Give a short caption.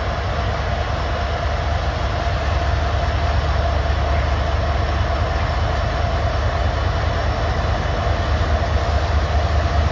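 Norfolk Southern diesel locomotives idling on a bridge.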